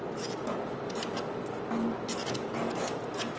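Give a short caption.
Irregular scraping and rubbing, with small clicks and knocks, as epoxy is worked down under the oak braces against the desk's steel sheet.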